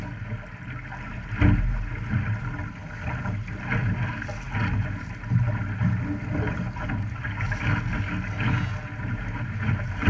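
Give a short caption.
Water rushing and splashing along the hull of an OK Dinghy under sail, mixed with wind buffeting the microphone. It is a steady, uneven noise that rises and falls in small surges.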